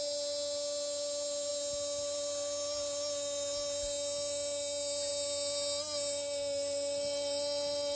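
Radio football commentator's long sustained goal cry, a single drawn-out 'gooool' held on one steady pitch, with a slight waver about five and a half seconds in; it calls a goal just scored.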